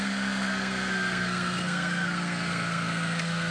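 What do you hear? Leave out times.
Jeep Wrangler's engine revved and held at high revs under load as the Jeep works through deep mud.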